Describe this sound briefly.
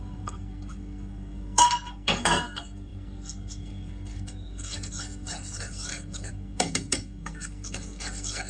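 A metal whisk stirs and scrapes a thick flour batter around a steel kadai, clinking against the metal.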